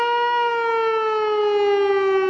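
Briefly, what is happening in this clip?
Federal Signal Eclipse 8 outdoor warning siren sounding its noon blast.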